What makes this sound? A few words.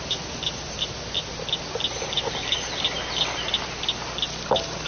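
ambience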